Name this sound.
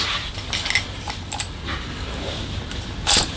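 match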